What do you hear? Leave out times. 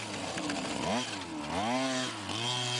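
Small two-stroke petrol engine of a 1:6-scale gas-powered RC desert truck running hard. The revs dip and climb again and again as the throttle is worked, with stretches held at steady high revs in between.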